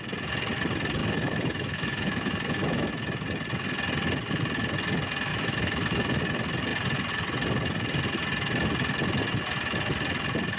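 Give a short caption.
A small engine on board an outrigger fishing boat running steadily at idle, loud and unbroken, with a steady high whine over its low chugging.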